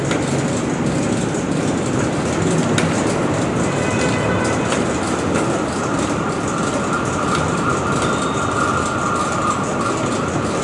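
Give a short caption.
Factory conveyor machinery running steadily, with a regular clicking from the overhead trolley line.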